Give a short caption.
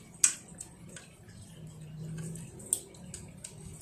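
Chopsticks clicking against a plastic plate as a child picks up food: a few sharp clicks.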